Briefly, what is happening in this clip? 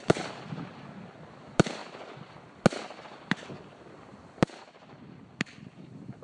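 Flaming Phoenix firework from Cosmic Fireworks' NG range going off shot after shot.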